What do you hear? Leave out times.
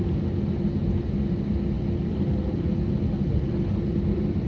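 Steady drone inside an airliner's passenger cabin as the plane taxis: jet engines at taxi power and cabin air, with a steady low hum.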